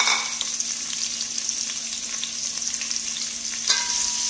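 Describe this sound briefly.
Sliced onions sizzling in hot oil with whole spices in a steel pot, with a spoon knocking and scraping against the pot now and then.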